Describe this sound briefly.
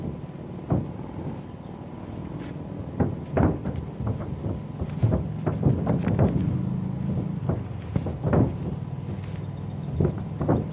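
Long-handled paint roller being worked over a coated mobile home roof and loaded in a metal can of Kool Seal roof coating, giving scattered taps and knocks.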